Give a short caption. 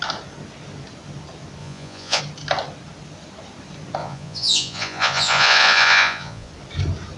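A Lego brick model being handled and turned around on a tile floor: scattered plastic clicks and knocks.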